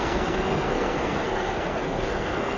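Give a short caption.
R142A/R188 subway train running past close by on an elevated steel structure.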